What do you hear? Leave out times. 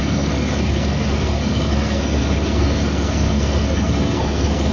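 Cessna 172S's four-cylinder Lycoming engine and propeller droning steadily in cruise flight, heard from inside the cabin.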